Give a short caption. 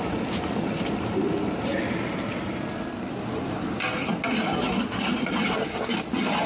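Long ladle stirring chicken and spice masala in a large aluminium pot.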